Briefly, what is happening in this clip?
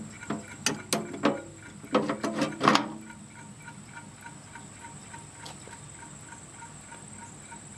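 Antique Paillard 'Mercure' hot air (Stirling cycle) fan running steadily, its engine giving a soft, even, rhythmic ticking.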